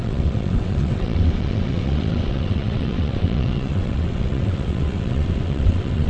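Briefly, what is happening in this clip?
Steady cabin noise of an Embraer E190 taxiing, heard from inside the cabin: a low rumble from its GE CF34-10E turbofans at taxi power, with a few faint steady tones over it.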